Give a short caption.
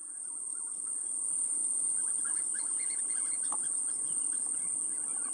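Small fish thrashing and splashing in a net in shallow pond water, with birds chirping.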